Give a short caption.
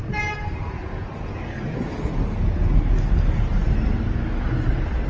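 Steady low street-traffic rumble.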